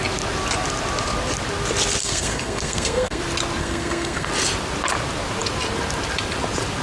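Close, quiet eating by hand: chewing a mouthful of rice and pork, and fingers pressing and scooping rice off a banana leaf, heard as scattered soft clicks and rustles.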